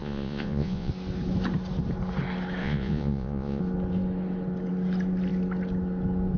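A boat's outboard motor running steadily with an even hum, while wind buffets the microphone. A few faint clicks come through on top.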